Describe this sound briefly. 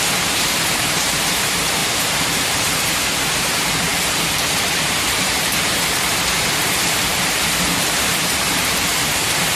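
Heavy rain pouring steadily onto asphalt and parked cars: a dense, even hiss of splashing drops.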